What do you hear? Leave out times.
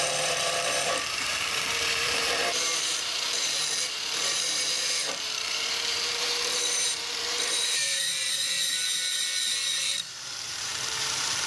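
A pressure washer's small gasoline engine running steadily.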